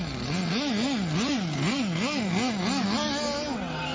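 Small nitro RC buggy engine revved up and down about twice a second with blips of the throttle, then held at a steadier, higher pitch for a moment before dropping off near the end.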